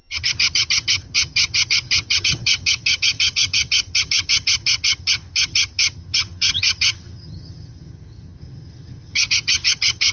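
Pelanduk bukit babbler calling: a long run of rapid, harsh notes at about six a second. It stops for about two seconds, then a shorter run of the same notes follows near the end.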